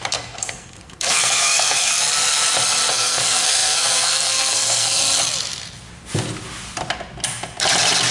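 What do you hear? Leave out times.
Cordless electric screwdriver backing out the screws of a laser printer's laser scanner unit.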